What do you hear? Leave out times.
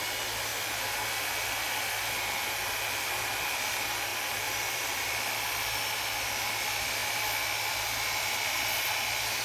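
Electric hair clipper running steadily while cutting short hair around the back and side of the head, a continuous motor buzz with a thin steady whine.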